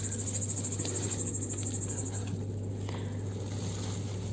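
A cricket trilling in rapid, even pulses, high-pitched; the trill stops about halfway through.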